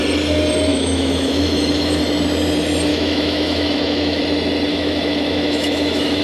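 Electric hydraulic pump of a 1:14-scale RC hydraulic excavator running with a steady whine over a low hum, its pitch stepping up slightly about one and a half seconds in.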